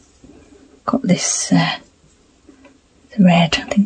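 A woman's quiet, partly whispered speech in two short bursts, about a second in and again near the end.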